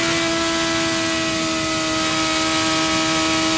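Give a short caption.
Lotus 87B's 3-litre Cosworth V8 heard onboard.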